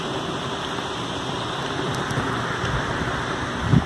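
Steady rushing splash of a decorative pond fountain, its spray falling back into the water. A brief soft knock comes just before the end.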